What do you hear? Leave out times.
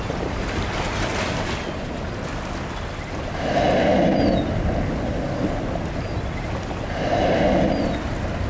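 Humpback whales blowing at the surface.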